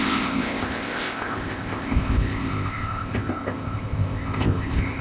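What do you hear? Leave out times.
Diesel engine of an SDLG wheel loader running under work.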